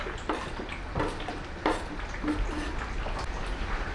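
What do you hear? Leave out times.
Metal kitchen clatter: a ladle and pot lid knocking and clinking on large stainless-steel stock pots.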